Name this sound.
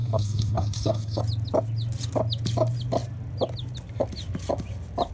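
chicken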